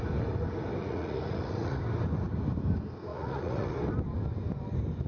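Jet airliner engines running on an airport apron: a steady, low rumble, with wind buffeting the microphone.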